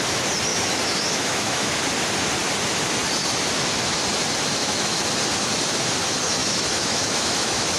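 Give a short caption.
Steady rush of flowing river water, with a bird's short high chirps now and then.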